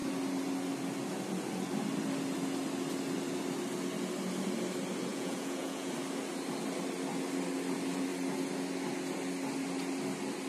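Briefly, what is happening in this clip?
A steady mechanical hum with a constant low drone and a hiss over it.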